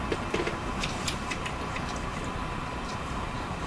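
Light metallic clicks and ticks as the steel parts of an 1889 Bodeo revolver are fitted together by hand, a small pin being worked into the frame at the cylinder. A handful of clicks fall in the first couple of seconds, then it goes quieter.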